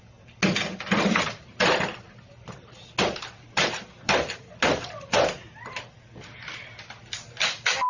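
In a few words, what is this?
smashing computer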